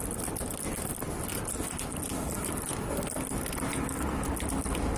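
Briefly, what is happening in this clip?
A pinscher puppy licking and chewing a peeled banana, making a quick, irregular run of small wet smacking and clicking mouth sounds.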